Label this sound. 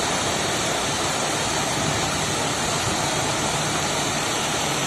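river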